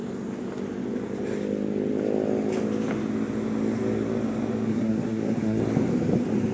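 A motor engine running steadily with a low, even hum, growing louder about one and a half seconds in.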